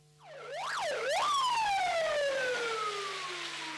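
Fire engine siren: two quick rising-and-falling whoops, then one long tone sliding slowly down in pitch.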